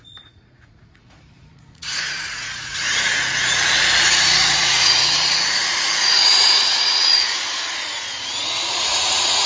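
Hitachi 100 V, 240 W angle die grinder switched on about two seconds in, spinning up to a high-pitched whine and running at full speed. Its pitch sags briefly and recovers once near the end.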